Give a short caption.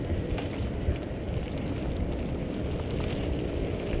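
Wind rushing over the microphone of a camera on a moving mountain bike, with tyres rumbling over a gravel dirt road and a couple of sharp ticks from the bike.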